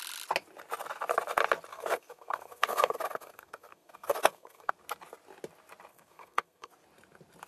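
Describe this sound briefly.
Gloved hands working rubber grommets out of an aluminium motorcycle radiator's mounting brackets: scattered clicks and taps of the radiator and small parts against the bench, with two stretches of rubbing and scraping.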